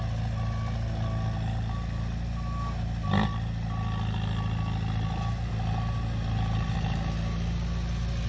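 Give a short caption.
Bulldozer and dump truck diesel engines running steadily.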